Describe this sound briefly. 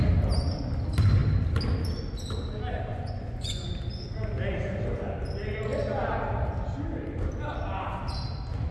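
Basketball game in a large gym: a ball bouncing on a hardwood court, with players' voices calling out and the echo of the hall.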